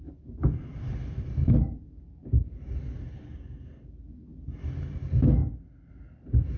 Sound effects > Objects / House appliances
DRWRWood-Samsung Galaxy Smartphone Drawer, Slide Open, Close Nicholas Judy TDC
A wooden drawer sliding open and closed.
open, wooden, Phone-recording, slide, drawer, close